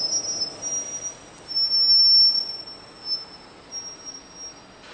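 A roll forming machine running, rolling sheet steel into a ribbed panel through its roller stands. A high-pitched metallic squeal comes and goes over the steady machine noise.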